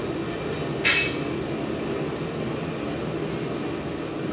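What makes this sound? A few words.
gas forge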